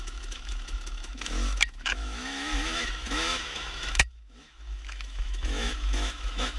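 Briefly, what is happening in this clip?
KTM dirt bike engine revving up and down over and over, its pitch rising and falling with the throttle.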